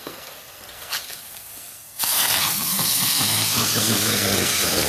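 Lesli ground spinner firework: the fuse sizzles for about two seconds, then the spinner ignites abruptly and runs with a loud, steady hiss of jetting sparks.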